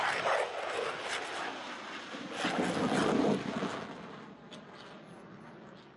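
Jet roar of U.S. Air Force Thunderbirds F-16 Fighting Falcons flying past in formation. It swells near the start and again about two and a half seconds in, then fades as the jets climb away.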